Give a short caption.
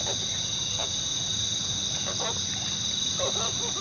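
Night insect chorus: a steady, high-pitched trilling in several layers that doesn't let up.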